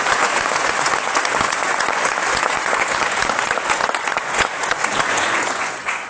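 Audience applauding, with dense clapping that thins out after about five seconds and dies away near the end.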